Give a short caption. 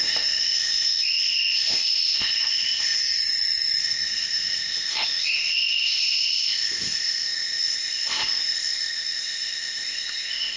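Tropical forest insects droning steadily at two high pitches.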